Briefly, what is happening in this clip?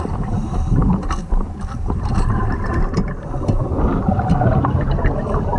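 Underwater noise of a scuba diver's breathing.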